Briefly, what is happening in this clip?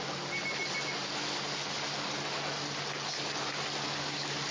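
Small waves lapping and breaking on a gravel lakeshore.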